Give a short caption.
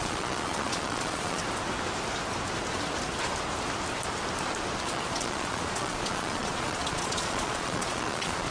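Steady rain falling.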